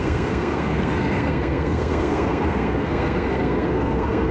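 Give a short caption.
Kintetsu 22600 series Ace limited-express electric train departing an underground platform: its running noise passes close by.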